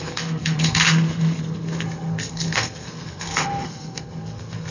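Foam packing sheet and bubble wrap being pulled and crinkled by hand off a cast-iron tawa, in a few sharp rustling bursts, the loudest about a second in.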